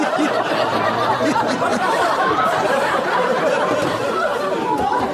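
Studio audience laughing, many voices together, easing off slightly toward the end.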